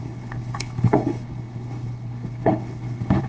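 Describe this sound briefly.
Utility knife prying a plastic mounting bracket off a 2.5-inch hard drive: scattered, irregular sharp clicks and small scrapes as the bracket's pins are worked out of the drive, over a low steady hum.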